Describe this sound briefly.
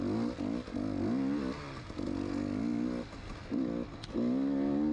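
Enduro dirt bike engine revved up and down over and over under the rider's throttle.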